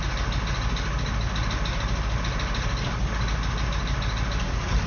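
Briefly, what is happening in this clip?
1980 Case 580D backhoe's engine running steadily, heard from the operator's seat.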